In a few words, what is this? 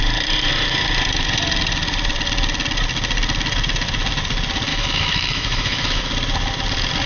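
ATV engine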